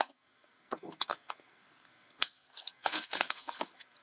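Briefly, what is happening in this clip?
Plastic shrink-wrap on a cardboard hockey card box being cut and peeled off, crinkling in irregular short bursts with a few sharp clicks.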